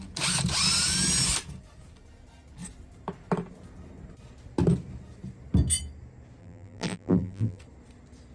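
A cordless drill/driver runs in two short bursts, about half a second and then about a second long, turning a bolt on a wheelchair gear motor. After that comes a scatter of sharp knocks and clunks, the loudest about four and a half and five and a half seconds in, as the drill and the metal motor are handled and set down.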